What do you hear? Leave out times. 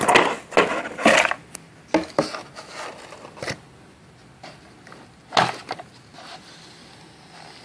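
A cardboard jigsaw puzzle box being unwrapped and opened by hand: irregular crinkles, scrapes and knocks of plastic wrap and cardboard.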